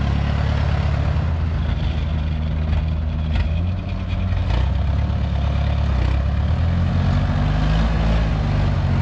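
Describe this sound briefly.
Engine of a small tracked crawler carrier running as it drives over a field bank and harvested rice field, its pitch rising and falling with the load.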